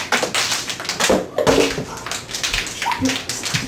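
Plastic bottle crackling and crunching as it is twisted hard to compress the air under its cap, with a short vocal sound about a second in.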